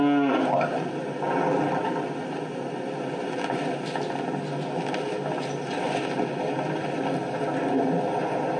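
A man's drawn-out, moan-like vocal sound about a second long, rising in pitch at its start, then low room noise with faint background murmur and a single click near the end. It is heard as a recording played back through a speaker and re-recorded.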